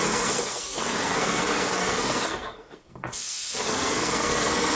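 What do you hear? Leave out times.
Airless paint sprayer in use: a steady hiss of paint spraying from the gun over the pump's humming, pulsing motor.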